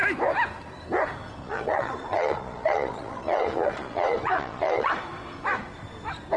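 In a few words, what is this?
dog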